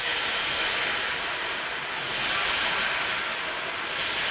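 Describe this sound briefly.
Batter-coated ripe mango pieces deep-frying in hot oil in a wok.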